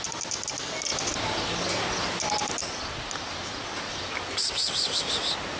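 Small birds chirping in quick runs of short, high notes, with a louder flurry about four and a half seconds in and a single sharp click about two and a half seconds in.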